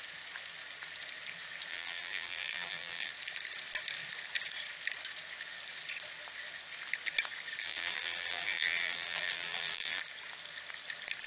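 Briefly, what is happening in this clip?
Contact microphones submerged in water pick up ice freezing and defrosting: a faint steady hiss full of irregular crackles and sharp pops, with a few much louder clicks scattered through, the sound in real time.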